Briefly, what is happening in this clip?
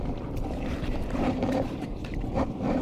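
Rustling and crunching of dry grass and shrubs as someone pushes through marsh-edge vegetation on foot.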